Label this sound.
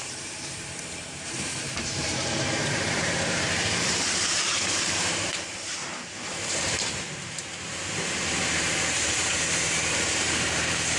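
fire hose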